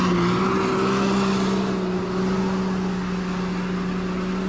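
Sport side-by-side UTV engine held at high revs in one steady note as it speeds away up a snowy road, with a hiss of its tyres throwing snow over it. It fades slightly near the end.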